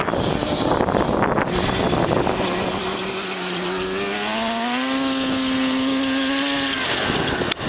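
Yamaha Banshee's 350 cc twin-cylinder two-stroke engine, fitted with FMF Fatty expansion pipes, revving up under acceleration and holding high rpm, then breaking off suddenly about six and a half seconds in. Wind buffets the microphone at the start and again near the end.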